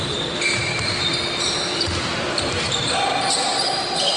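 Basketball game on a wooden sports-hall court: a ball being dribbled with low thuds, and players' trainers squeaking repeatedly on the floor in short high squeals, over general hall noise and voices.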